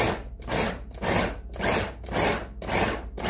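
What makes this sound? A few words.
food chopper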